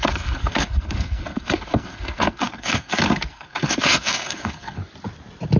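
Irregular knocks, clicks and rustling from handling firewood and a small box while laying a campfire, with a stretch of louder rustling about halfway through.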